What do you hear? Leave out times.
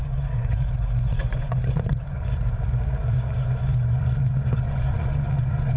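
Arctic Cat Wildcat Sport side-by-side engine running steadily as it drives over a rough, rutted trail, heard from inside the cab, with a few brief knocks and rattles from the bumps.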